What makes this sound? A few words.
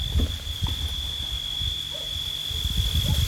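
cricket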